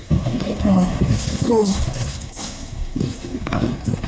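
A miniature pinscher and a ferret in a tug of war over a toy on carpet: scuffling with small irregular knocks and clicks, and two short voiced sounds about one and two seconds in.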